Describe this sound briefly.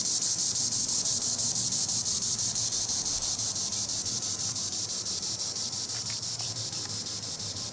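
Green annual cicada (Tibicen linnei) singing.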